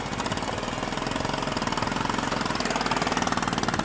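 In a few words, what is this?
motorcycle engine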